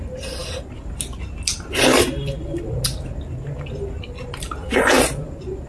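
Close-miked eating sounds from eating curry by hand: soft wet clicks of fingers and food, with two short, loud breathy sounds about two and five seconds in.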